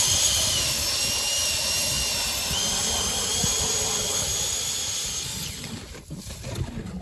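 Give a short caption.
Cordless drill turning an ice auger to bore a fishing hole through the ice. The motor runs with a steady whine that sags and recovers in pitch as the auger bites.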